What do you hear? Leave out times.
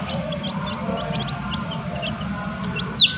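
Young chicks peeping.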